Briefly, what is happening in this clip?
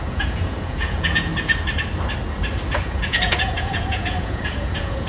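Animal calls: clusters of short high chirps and a few wavering calls over a steady low rumble.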